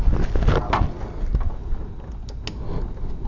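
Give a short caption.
Small clicks and rustling of wire connectors being handled and pushed together by hand.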